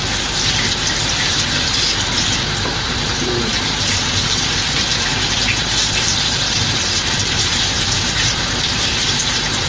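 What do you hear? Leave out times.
Kitchen tap running steadily into a stainless-steel sink, the stream splashing over hands and garlic cloves being peeled under it.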